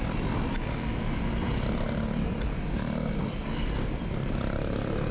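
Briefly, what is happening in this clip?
A Honda dual-sport dirt bike's single-cylinder engine, heard from on board, pulls steadily under load as the bike climbs a dirt track. The engine note stays loud and even, without big revs up or down.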